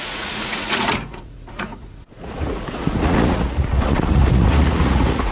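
Wind noise rushing over the microphone, with an abrupt cut about two seconds in, after which it comes back as a low, gusty rumble with scattered scrapes.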